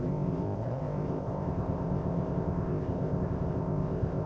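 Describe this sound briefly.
Kawasaki JS550SX stand-up jet ski's two-stroke twin engine, exhaling through a Coffman half-pipe exhaust, running hard under way with its revs wavering up and down.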